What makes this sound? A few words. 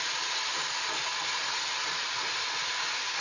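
steam locomotive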